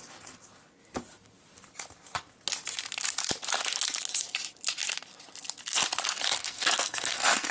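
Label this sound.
foil wrapper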